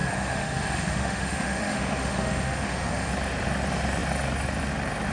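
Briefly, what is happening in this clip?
Helicopter running on the helipad with its rotor turning, warming up before lift-off: a steady, loud mix of rotor and engine noise.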